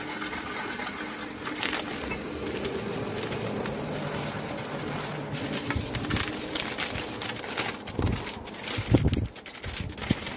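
Granulated sugar poured from a plastic bag into warm water in a metal pot and stirred in with a wooden spatula, with crinkling of the plastic bag and scattered clicks and knocks. There are a few louder thumps near the end.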